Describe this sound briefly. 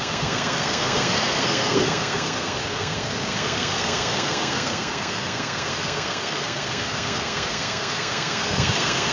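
Heavy rain pouring steadily during a thunderstorm, its level swelling and easing.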